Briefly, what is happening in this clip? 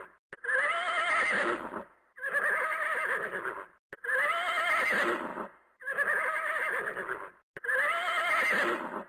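A horse whinnying.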